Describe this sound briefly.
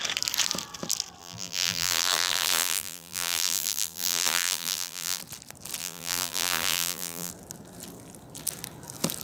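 Irregular crackling and rustling in short bursts, the sound of dry grass brushing and scraping against the microphone of a phone lying in the grass.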